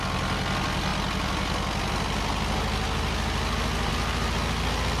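Lycoming IO-390 four-cylinder engine of a Van's RV-14 homebuilt, uncowled and turning a constant-speed propeller, running steadily at about 2,000 RPM on its first ground run. It runs smoothly, "silk", as the new, not yet broken-in engine holds the higher power setting.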